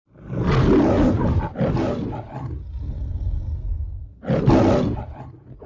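The Metro-Goldwyn-Mayer logo's lion roar: two roars in quick succession, a lower growl, then a third loud roar near the end that trails off.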